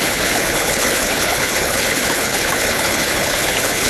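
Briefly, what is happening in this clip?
Steady rain falling on grass and bare ground, an even hiss with a few sharper drop ticks.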